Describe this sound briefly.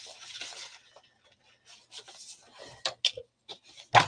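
Sheets of card being pulled out and handled.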